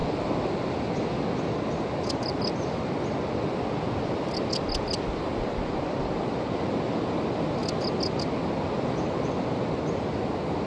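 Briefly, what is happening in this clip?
Ocean surf breaking on a rocky shore below the cliffs: a steady wash of noise.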